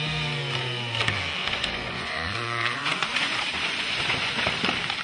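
Chainsaw running at steady high revs in the cut, then throttling down about a second in. The tree then comes down: a crashing, crackling spell of breaking branches and wood with sharp snaps for several seconds.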